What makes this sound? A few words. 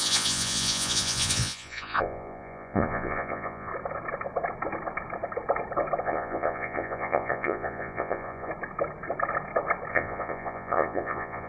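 water tap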